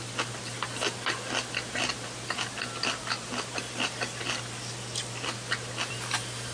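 Close-up crunchy chewing of spicy-sour shredded raw vegetables: many quick, irregular crisp crunches, several a second, easing off near the end.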